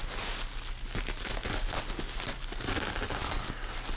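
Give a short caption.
Plastic bubble wrap crinkling and tearing as it is cut open with a utility knife and pulled away in layers, with irregular sharp crackles throughout.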